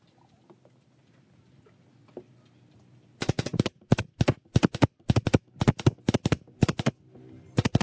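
Pneumatic brad nailer firing a quick run of sharp shots, about three to four a second, some in quick pairs, driving brads through a thin strip into a wooden board. The shots start about three seconds in.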